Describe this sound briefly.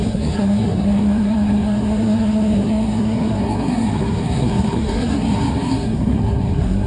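Lola Mk1 sports racing car's engine heard from its open cockpit, running steadily at part throttle behind the safety car.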